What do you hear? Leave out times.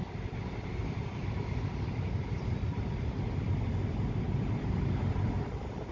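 Alsthom diesel-electric locomotive's engine running as it slowly approaches hauling a passenger train: a steady low rumble that grows gradually louder.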